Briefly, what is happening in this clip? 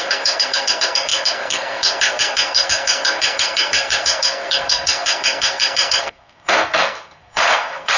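A hammer forging a red-hot steel bar end on an anvil.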